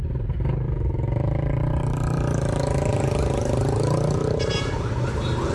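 Motorcycle engine running steadily with street traffic, a strong low hum throughout, and a brief high-pitched tone a little before the end.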